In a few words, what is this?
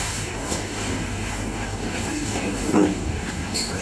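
room tone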